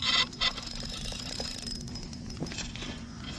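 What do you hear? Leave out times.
Spinning reel being cranked as a hooked trout is reeled in.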